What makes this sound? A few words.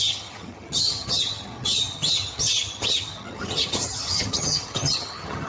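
monkey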